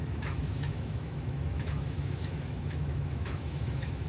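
Small electric motor and propeller of a lightweight model plane running in flight: a steady low buzz with faint, irregular ticks.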